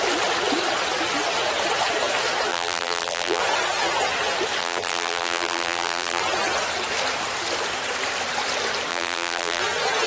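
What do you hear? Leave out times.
Steady sound of running water, like a flowing stream, with no changes or distinct events.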